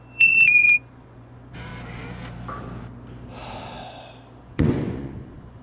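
Snack vending machine's keypad beeping twice, a higher short tone then a slightly lower one, then a hand slapping and banging the machine's glass front, one loud thud followed by two more near the end.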